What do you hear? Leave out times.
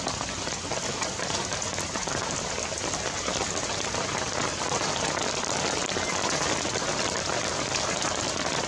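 Steady rain falling, a dense even hiss of drops.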